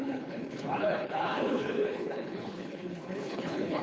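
Indistinct voices of people talking in a large covered sports hall during a stoppage in play.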